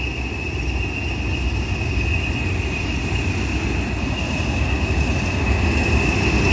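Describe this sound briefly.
English Electric Class 20 diesel locomotive D8107 (8SVT engine) passing on its own.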